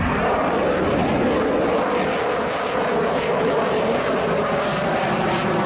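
Loud, steady aircraft engine noise from an aircraft flying at an air show.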